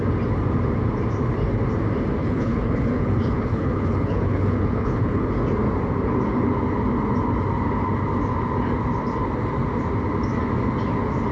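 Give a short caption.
Steady running noise of an MTR SP1900 electric train heard from inside the passenger car, with a steady whine that grows a little stronger in the later part.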